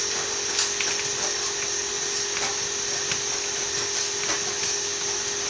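Pen writing on paper: faint scratching and small irregular ticks of the strokes over a steady low hum.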